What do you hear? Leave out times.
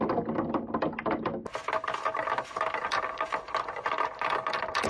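Marble-run balls rolling and clattering down wooden ramps and a board studded with wooden blocks, a dense stream of clicks and rattles as they knock into each other and drop into a plastic bin.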